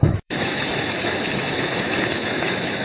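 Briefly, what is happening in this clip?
A few separate knocks and rustles of gear being handled.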